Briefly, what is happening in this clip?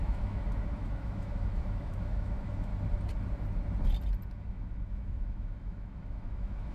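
Steady road and engine rumble of a car driving at highway speed, heard inside the cabin.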